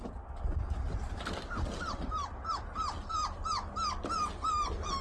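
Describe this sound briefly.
Black Labrador puppy whimpering.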